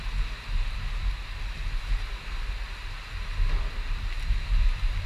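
Wind buffeting the microphone over a steady rush of rain and wet-road noise from a motorcycle riding through heavy rain.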